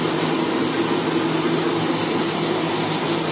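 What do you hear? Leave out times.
XY-TQ-G semiautomatic maxi-roll slitting and rewinding machine running, paper web feeding through its rollers: a steady mechanical din with a high whine.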